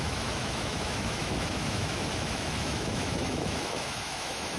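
Waterfall on a river pouring and churning: a loud, steady rush of whitewater, dipping slightly near the end.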